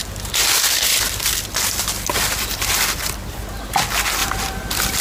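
Dry sticks and leaf litter rustling and crackling as kindling is handled, in several short bursts, with one sharp crack about three and a half seconds in.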